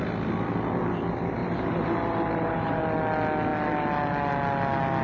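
Formula One air racer's small four-cylinder aircraft engine droning at race power as it flies past, its pitch falling from about halfway through, over a steady low rumble.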